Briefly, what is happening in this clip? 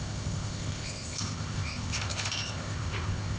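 Boat outboard motor idling steadily as it maneuvers toward the trailer.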